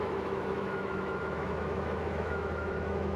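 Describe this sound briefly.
Logging truck's diesel engine labouring at steady high revs as the loaded truck tries to push through deep mud.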